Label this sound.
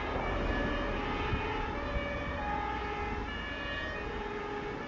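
fire truck siren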